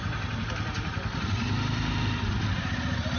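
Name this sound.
motorcycle engine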